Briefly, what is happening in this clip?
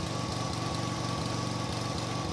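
John Deere riding mower engine running at high throttle with a steady whine.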